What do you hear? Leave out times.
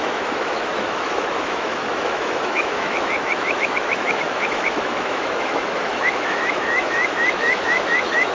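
Male kajika frog (Buergeria buergeri) calling in several whistling, bird-like phrases.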